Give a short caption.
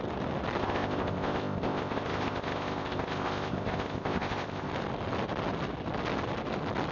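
Wind rushing over the microphone at an open window of a moving electric regional train, mixed with the train's steady running noise on the rails.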